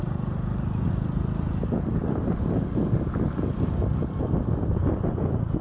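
Motorcycle engine running steadily on the move, with wind rushing over the microphone; the sound turns rougher and choppier about two seconds in.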